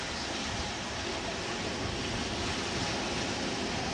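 Steady rushing noise of surf and wind.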